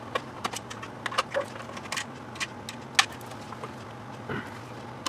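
Irregular light clicks and taps of a screwdriver undoing small screws on a flat-screen TV's circuit boards, with one sharper click about two and a half seconds in.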